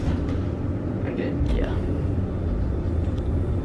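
Traction elevator car riding upward, heard from inside the cab as a steady low rumble that swells about one and a half seconds in as the car gets under way.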